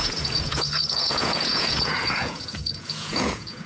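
Distant coyotes howling and yipping together in a high, wavering chorus that fades near the end, under louder rustling and knocking close by.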